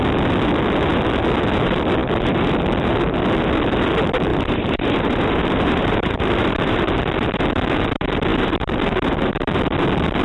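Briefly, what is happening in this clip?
Steady rush of wind across the microphone and snow hissing under a toboggan speeding downhill.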